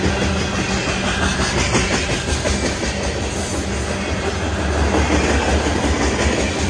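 Freight cars of a mixed manifest train, covered hoppers and tank cars, rolling past with a steady rumble, their steel wheels clicking over the rail joints.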